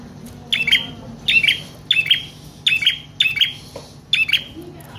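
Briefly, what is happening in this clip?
Caged prinia (prenjak trotol) calling steadily.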